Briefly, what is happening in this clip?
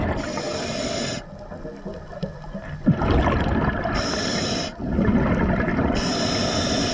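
Scuba diver breathing through an Atomic regulator underwater: several breath cycles of short hissing inhalations alternating with rumbling, bubbling exhalations.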